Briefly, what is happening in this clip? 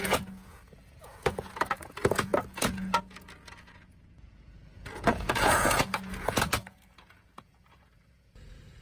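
Car tyre rolling over and crushing objects, one after another.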